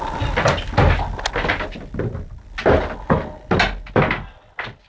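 Irregular knocks and thumps, about a dozen of them, from a Siberian cat pouncing, landing and bumping into things as it chases a laser dot.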